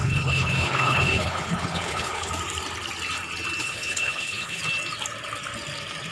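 Tap water pouring in a steady stream into a half-full plastic tub, a continuous splashing.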